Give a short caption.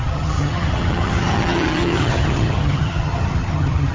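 City street traffic: a steady low engine rumble.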